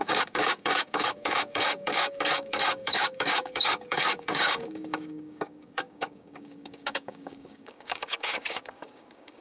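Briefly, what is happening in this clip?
Hand plane shaving the edge of a spruce board.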